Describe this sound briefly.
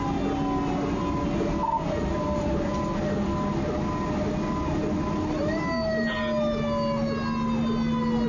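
Fire engine siren heard from inside the cab while responding.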